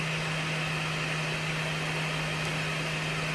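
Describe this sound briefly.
RGB laser projector rig running: a steady low hum with a fainter higher whine over a constant hiss, unchanging throughout.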